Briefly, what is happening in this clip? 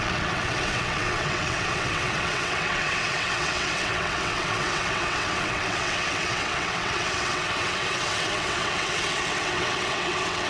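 Jet engines of a departing Boeing airliner at takeoff power.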